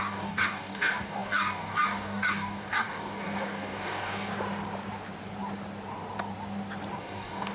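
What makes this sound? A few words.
bird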